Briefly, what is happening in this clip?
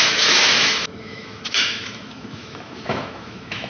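Groceries being handled and packed away.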